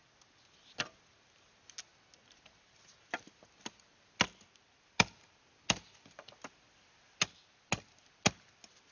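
Wood being chopped: about nine sharp, separate strikes at uneven spacing, roughly one a second.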